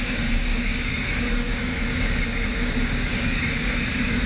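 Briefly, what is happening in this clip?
RANS S7 Courier floatplane's engine and propeller running steadily in flight, with rushing air, on the descent to a water landing.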